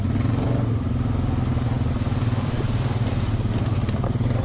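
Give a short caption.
ATV engine running unevenly over the muddy trail.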